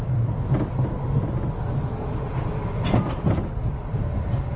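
Arrow mine train roller coaster running along its tubular steel track: a steady low rumble from the wheels, with sharp clacks about a second in and again around three seconds in.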